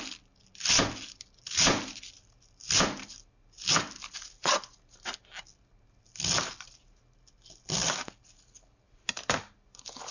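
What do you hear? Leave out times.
Kitchen knife cutting a head of green cabbage into pieces on a plastic cutting board.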